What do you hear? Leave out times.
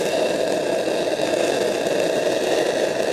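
A 6010 stick electrode burning in the root pass of a steel pipe joint: a steady, loud crackling hiss from the welding arc, with the amperage turned up a little to push the bead through a tight root gap.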